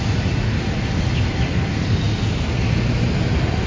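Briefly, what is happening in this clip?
Steady low rumble of distant city traffic, with a faint even hiss above it.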